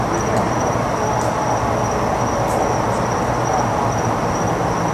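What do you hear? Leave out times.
Crickets chirping steadily.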